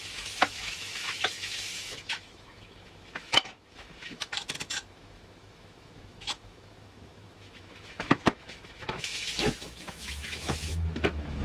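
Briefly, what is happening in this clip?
Dishes being washed by hand at a kitchen sink: tap water running, broken up by repeated clinks and clatters of crockery and utensils.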